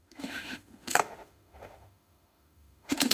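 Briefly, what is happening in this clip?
Die-cast toy cars being handled on a wooden table: bursts of clicks, taps and small rattles as they are picked up, turned over and set back down, with short pauses between.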